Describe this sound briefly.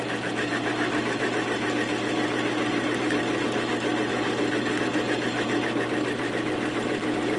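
South Bend 13-inch metal lathe running steadily while the tool takes a turning cut on the spinning workpiece: an even drone of motor and gearing with the cut mixed in.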